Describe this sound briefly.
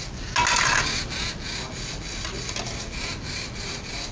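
A motor-driven mechanism from a Lego Mindstorms NXT robot CD/DVD changer and its external DVD drive runs with a steady rasping whirr full of rapid, even ticks.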